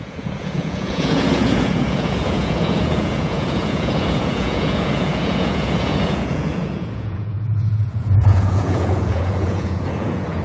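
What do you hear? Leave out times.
Passenger trains passing on the line.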